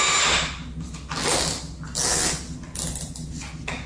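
Keyless ratcheting chuck of a Milwaukee M18 compact brushless drill being hand-tightened onto a spade bit: a burst of ratcheting clicks at the start, then three shorter bursts.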